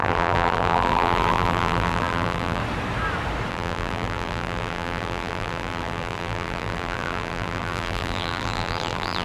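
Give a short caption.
A road vehicle passing by.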